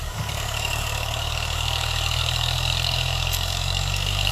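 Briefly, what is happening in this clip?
Eicher 548 tractor's air-cooled three-cylinder diesel engine running steadily.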